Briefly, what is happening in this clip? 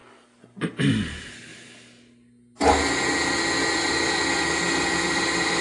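Schneeberger Sculptor profile grinder switched on at its control panel.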